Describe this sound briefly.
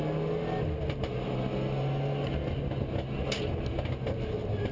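Rally car engine heard from inside the cabin, revving hard and dropping back again and again as the car accelerates, changes gear and slows on a stage. A few sharp knocks stand out over the engine.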